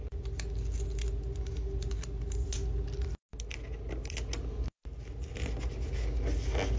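Close paper-craft handling: sharp scissor snips through paper and clear sticky tape being handled, folded and pressed onto paper, with light paper rustling. The sound drops out abruptly several times between short clips, over a steady low hum.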